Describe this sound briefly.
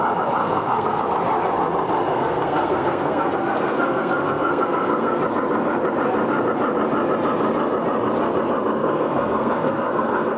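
Large-scale model steam locomotive running along the layout track.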